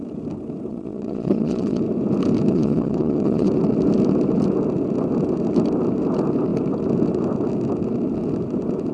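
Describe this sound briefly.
Steady road and traffic noise heard from a moving bicycle, with scattered clicks and rattles.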